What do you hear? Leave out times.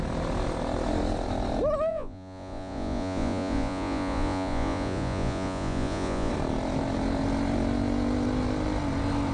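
Motorcycle engine running under way on a rough road, its note rising and falling with the throttle.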